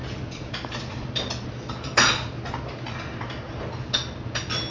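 Metal spoon scooping rice from a stainless steel rice pot, several short clinks and scrapes against the pot, some ringing briefly, the loudest about two seconds in.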